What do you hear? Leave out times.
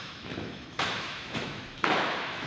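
Silent rifle drill by a ceremonial drill team. Hands slap on bayonet-fixed rifles, and rifle butts and boots knock on a hard floor.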